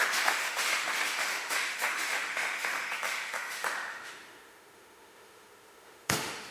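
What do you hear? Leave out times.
Table tennis rally: the celluloid-type ball clicking off bats and table.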